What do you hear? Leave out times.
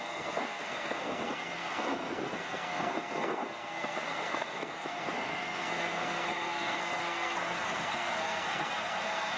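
Caterpillar C12 diesel of a Sterling dump truck running while the hydraulic hoist raises the dump body, with a steady whine over the engine.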